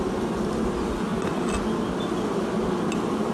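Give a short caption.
Honeybees buzzing around an open hive, a steady hum of many bees at once.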